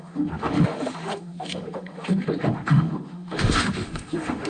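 Small waves slapping and knocking against a boat's hull, with a faint steady hum underneath; the slapping grows busier towards the end.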